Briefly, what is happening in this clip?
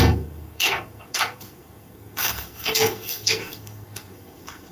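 Sheet-metal door clunking and rattling as it is worked: a string of sharp knocks.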